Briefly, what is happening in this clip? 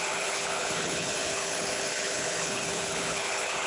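Vap pressure washer running steadily, a motor hum under the hiss of the high-pressure water jet striking a motorcycle chain and rear sprocket. It is rinsing off degreaser-softened grime with the jet alone.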